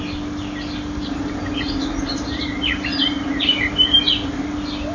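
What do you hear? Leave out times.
Birds chirping and singing faintly.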